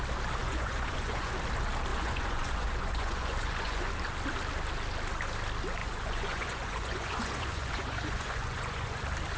Bahnhofstraße, Bad Berka, Deutschland - Flight Over Stream - Binaural
*Binaural - Please wear headpones.
Flight over a stream in a small city in Germany called Bad Berka..
In the sound: Helicopter engine appearing in the left channel and disappearing in the right channel. Gentle splashes and laps of the stream serve as baseline of the soundscape.
A car engine passes by in the left channel.
Gear: LOM MikroUsi Pro built into binaural encoder and paired with ZOOM F4 Field Recorder.
Thüringen, Deutschland, 6 May 2021, 00:08